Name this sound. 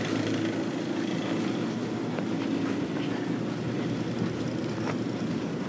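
hum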